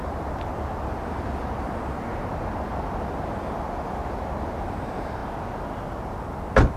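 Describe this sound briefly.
Steady outdoor background noise.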